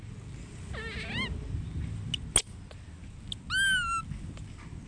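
Baby monkey giving short, thin, high-pitched squealing calls that dip in pitch: a faint one about half a second in and two clearer ones in the second half. A single sharp click comes about midway.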